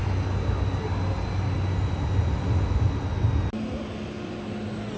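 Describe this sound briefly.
A handheld electric tool running as it chamfers the edge of a glulam timber beam, its whine shifting slightly in pitch under load.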